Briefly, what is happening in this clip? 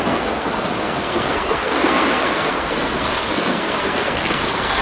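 Sea waves washing against a rocky shore, rising and falling in several louder surges, with wind noise on the microphone.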